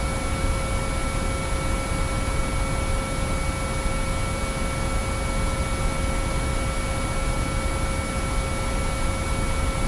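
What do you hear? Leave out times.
Binaural-beat sine-wave tones: several steady pure pitches held unchanging over a constant hiss of white noise.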